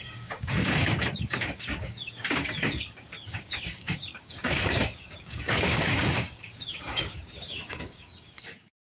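Rabbits scuffling on grass inside a wire-floored pasture pen: irregular bursts of rustling and soft thuds, loudest about half a second in and again around five and a half seconds in. The two rabbits have never met and are circling and chasing each other, which is normal when rabbits are first introduced. The sound cuts off near the end.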